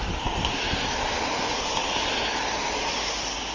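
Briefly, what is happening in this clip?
Road traffic on a multi-lane street.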